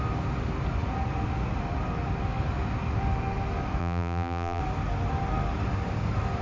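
Church bell tuned to f' ringing, its tones sounding again and again, over a steady low rumble.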